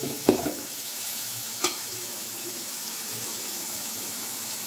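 Sliced onions, green chillies and mint sizzling steadily in hot oil in a large metal kadai. A steel ladle scrapes and knocks against the pan a couple of times right at the start and once more about two seconds in.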